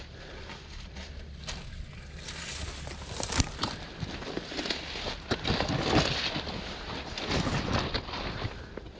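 Footsteps crunching over rough, stony ground on a hike up a hill, irregular and getting louder and busier through the middle before easing off near the end.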